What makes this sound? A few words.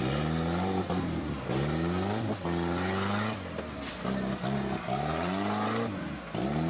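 4x4 engine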